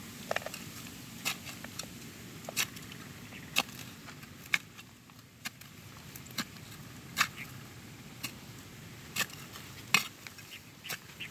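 Small hand trowel digging and scraping in crumbly soil, with sharp irregular clicks and crunches about once a second.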